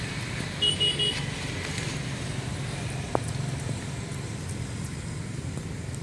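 Steady low rumble of distant road traffic, with three short high beeps about half a second in.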